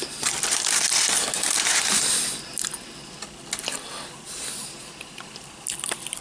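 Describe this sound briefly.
Close-miked chewing of a fried hush puppy, with sharp mouth clicks scattered throughout.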